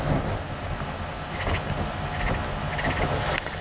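Felt-tip marker drawing short strokes on construction paper, a few brief scratchy strokes in the second half, over a steady low hum.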